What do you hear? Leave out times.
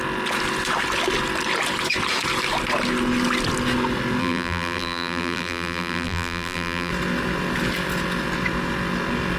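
Spinning reel being cranked as a small trout is reeled in and swung aboard, with scattered clicks and a few knocks.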